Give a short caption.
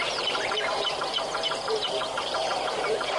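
Outdoor bush ambience at a waterhole.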